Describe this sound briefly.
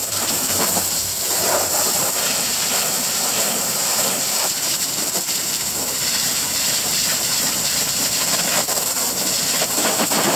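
Hose spray hitting the muddy water and plastic shell of an emptied duck pond as it is rinsed out, a steady hiss of spraying water.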